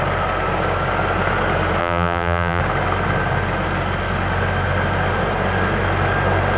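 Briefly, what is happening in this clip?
Bell 412 helicopter running on the ground, its twin turboshaft engines and four-blade rotor giving a steady drone.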